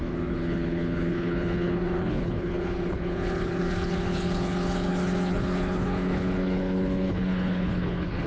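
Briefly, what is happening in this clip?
MGB race car's four-cylinder engine heard from on board, running hard at high revs.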